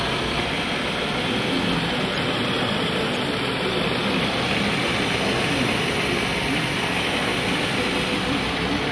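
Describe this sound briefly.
Haaga manual push sweeper rolling over carpet, its rotating brushes and wheels making a steady noise, with voices murmuring behind it.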